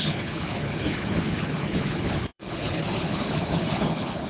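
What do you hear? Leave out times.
PT INKA passenger coaches of a Bangladesh Railway intercity train rolling past close by: a steady rumble of wheels on rail.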